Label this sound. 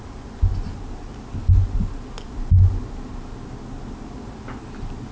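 thump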